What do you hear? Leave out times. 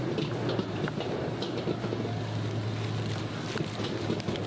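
Plastic sheeting and wrapping paper crinkling and rustling under the hands as a takeaway dish is wrapped, full of small crackles, over a steady low hum.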